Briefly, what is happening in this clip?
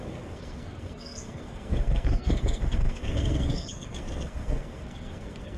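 Small finches at a tube seed feeder.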